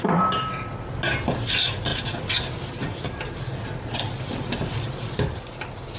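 Metal spoon stirring a thick chocolate spread and crushed biscuit mixture in a stainless steel saucepan, scraping and clinking against the pan. There are two loud knocks of metal on the pan right at the start, then lighter scattered clinks.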